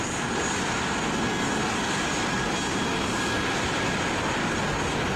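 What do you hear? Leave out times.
Airbus A320-232's IAE V2500 jet engines under a heavy, loud roar.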